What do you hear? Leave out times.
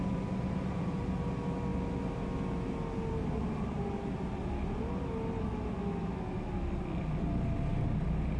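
Inside a moving Solaris Urbino 18 III articulated bus: its DAF PR228 diesel engine and Voith automatic gearbox running with road rumble.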